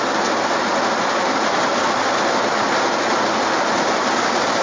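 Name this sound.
rain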